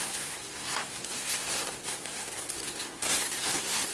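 Plastic bubble wrap being handled and unwrapped, crinkling and rustling with irregular sharp crackles.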